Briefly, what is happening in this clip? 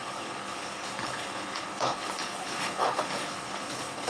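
Scattered light clicks and ticks as a wheel nut and washer are threaded and turned by hand on an RC rock racer's wheel hub, irregular.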